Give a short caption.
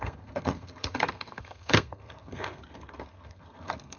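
Plastic doll packaging being handled and torn open: crinkling and rustling broken by irregular clicks and snaps.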